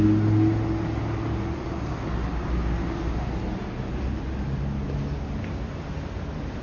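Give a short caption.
Road traffic on the road below: engines hum and swell as vehicles pass and fade.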